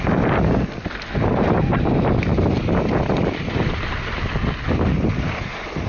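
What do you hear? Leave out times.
Wind buffeting the microphone over the rumble of an electric mountain bike's tyres rolling along a dirt trail, with frequent short knocks and rattles as the bike goes over bumps.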